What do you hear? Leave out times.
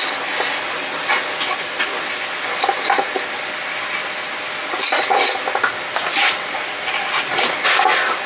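Nessmuk knife blade cutting and scraping into a willow spoon blank, hollowing out the spoon's bowl.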